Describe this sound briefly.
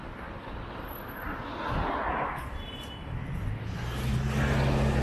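Road traffic, with vehicles passing close one after another, each swelling and fading.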